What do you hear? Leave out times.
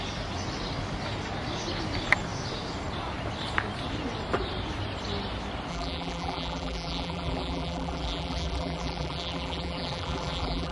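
Train Jaune electric railcar, fed at 850 V DC from a third rail, approaching slowly.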